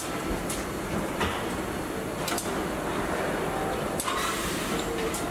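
Car assembly line ambience: a steady din of machinery with scattered sharp clicks and knocks from tools and parts, and a short hiss about four seconds in.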